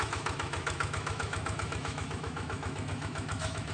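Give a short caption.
Single-cylinder diesel engine of a two-wheel hand tractor running as it is driven, with a steady rapid chugging.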